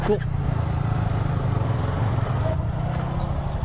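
Single-cylinder motorcycle engine running at low revs, a steady pulsing rumble, as the bike rolls slowly up to a stop.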